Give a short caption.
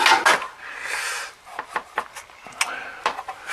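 Metal clatter and knocks from an amplifier power supply's aluminium heatsink and chassis being handled and turned over.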